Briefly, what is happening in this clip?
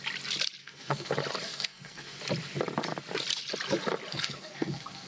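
Kayak paddle blades dipping and splashing in calm water, with water dripping and trickling off the blades.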